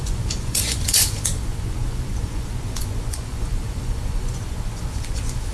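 Light clicks and scrapes of a small metal tool prying at the plastic and metal parts of a Penn Fierce III spinning reel, bunched about a second in, then a couple of faint ticks and a soft thump near the end.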